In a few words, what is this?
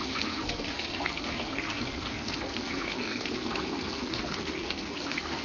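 water feature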